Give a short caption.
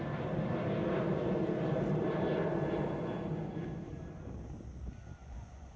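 Jet airliner flying low overhead.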